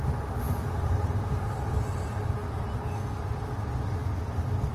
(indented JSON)
{
  "title": "Depo Nakladove nadrazi vrsovice",
  "date": "2010-06-16 16:42:00",
  "description": "nedaleko tocny na vrsovickem nakladovem nadrazi",
  "latitude": "50.06",
  "longitude": "14.46",
  "altitude": "210",
  "timezone": "Europe/Prague"
}